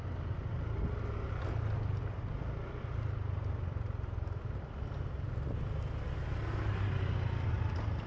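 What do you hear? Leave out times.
Motor scooter riding at a slow, steady speed: its engine running under heavy, even wind rumble on the camera microphone.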